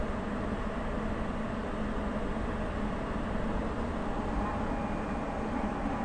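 Sapporo Municipal Subway 9000 series train running at speed in the tunnel, heard from inside the car: steady rolling noise from its rubber-tyred running gear, with a faint whine coming in about halfway.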